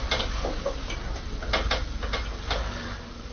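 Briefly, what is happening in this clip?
Whiteboard eraser being wiped across a whiteboard: faint, irregular clicks and taps as it knocks and drags on the board, over a low steady room hum.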